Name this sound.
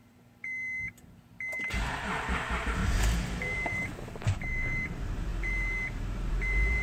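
car engine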